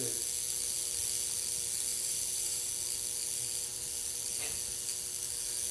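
Tesla coil running with a steady electrical buzz and high hiss, holding two even tones throughout.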